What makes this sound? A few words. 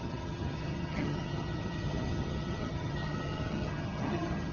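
press brake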